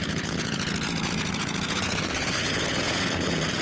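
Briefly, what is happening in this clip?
1930 Oakland race car's 90-degree V8, with horizontal roller-cam valves, idling steadily just after being started.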